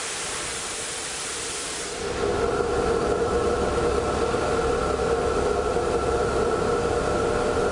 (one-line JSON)
{"title": "Seraing, Belgique - Enormous pumps", "date": "2009-08-01 10:15:00", "description": "This is an archive recording of the several enormous pumps, which were turning when this factory was active. It was pumping water in the \"Meuse\", in aim to give water to this enormous blast furnace.", "latitude": "50.61", "longitude": "5.55", "altitude": "77", "timezone": "Europe/Brussels"}